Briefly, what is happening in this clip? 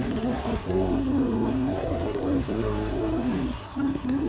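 KTM enduro dirt bike engine revving hard while climbing a muddy trail under load, its pitch rising and falling constantly, with brief drops where the throttle is rolled off.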